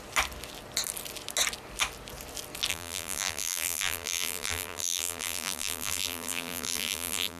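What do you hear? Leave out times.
Metal spoon stirring and mashing a wet mixture of crumbled tofu, raw egg and grated cheese in a glass bowl.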